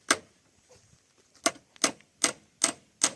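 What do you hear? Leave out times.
Hammer blows on a wooden roof beam, nailing it in place.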